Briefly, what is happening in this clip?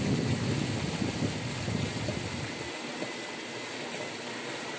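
Van travelling along a flooded road: a steady rushing travel noise.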